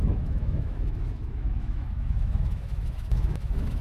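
Wind buffeting the microphone: a loud, irregular low rumble that rises and falls in gusts.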